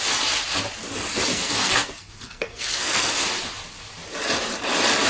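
Bubble wrap crinkling and rustling as it is pulled out of a cardboard box, then hands rustling against the box's cardboard flaps. There is a sharp click about one and a half seconds in, followed by a brief lull.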